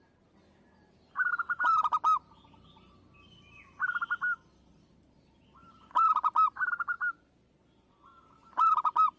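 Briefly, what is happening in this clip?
Zebra dove (perkutut) cooing.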